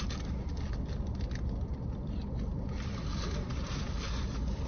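Someone biting into and chewing a burger, with soft crackling of its paper wrapper, over a steady low hum in a car cabin.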